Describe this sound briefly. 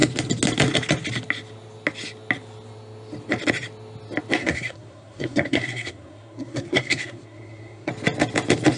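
Large kitchen knife chopping a pomfret into pieces on a wooden cutting board: irregular knocks of the blade striking the board through the fish, some single, some in quick runs. A steady low hum sits underneath.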